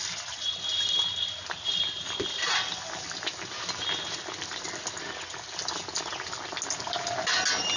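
Stuffed egg paratha deep-frying in medium-hot oil in a wok. The oil sizzles and crackles steadily from the moment the paratha goes in. A few sharp knocks come near the end.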